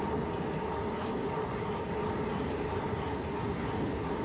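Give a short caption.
Steady road and wind noise of a Surly Bridge Club bicycle rolling downhill.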